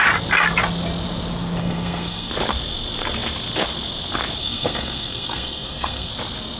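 A wooden camp table clatters twice as its top is set onto its folding legs, then footsteps crunch on gravel. Summer insects keep up a steady high-pitched drone from about one and a half seconds in.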